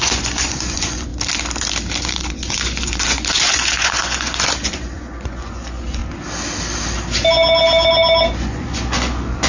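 A foil Yu-Gi-Oh booster pack wrapper being torn open and crinkled for about five seconds, loudest around three and a half seconds in. Near the end, a phone's ringer trills in a rapid warble for about a second.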